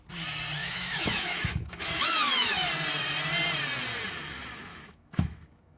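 Cordless drill driving a long bolt through a rubber washer into timber. The motor runs in two bursts with a brief stop after about two seconds, and the second burst slows steadily in pitch and fades out as the drill bogs down: its battery is running flat as the bolt cuts into unpiloted wood.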